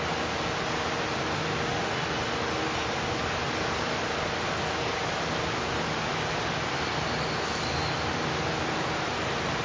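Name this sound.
room noise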